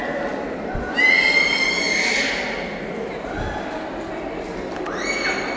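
A long high-pitched squealing call starts about a second in and is the loudest sound; a shorter one follows near the end. Both sit over a steady murmur of people talking in the stone cave hall.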